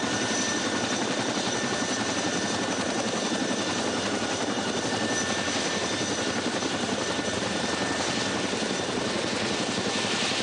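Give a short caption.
CH-47 Chinook tandem-rotor helicopter running on the ground with both rotors turning: a steady, dense rotor and engine noise with a thin high turbine whine over it.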